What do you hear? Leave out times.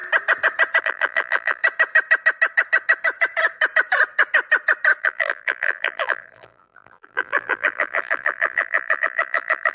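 A three-year-old female chukar partridge calling: a fast, unbroken run of clucking notes.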